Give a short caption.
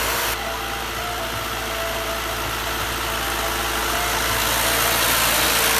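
Fiat 640 tractor's four-cylinder diesel engine running steadily under load while pulling a tine cultivator through the soil.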